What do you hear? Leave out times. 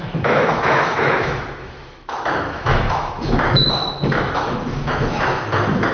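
Table tennis rallies.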